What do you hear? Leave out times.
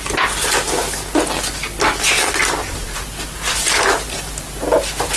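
Pages of a book being turned and handled: a string of short, irregular rustles and soft knocks, about eight in all.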